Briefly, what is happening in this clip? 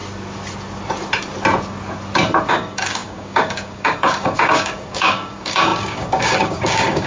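Irregular metallic clicks and clinks of tools and steel parts as a brake caliper mounting bracket is bolted back onto a car's rear hub carrier.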